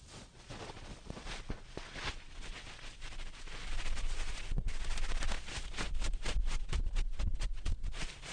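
Hands rubbing and tapping fast right on a binaural dummy-ear microphone's ears, the 'helicopter' ear-cleaning ASMR effect. It builds from soft strokes into a rapid, loud run of rubs and low thumps from about four seconds in.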